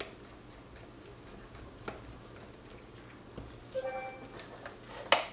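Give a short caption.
Small screwdriver at work on the rear frame of a Samsung Galaxy S3 Neo.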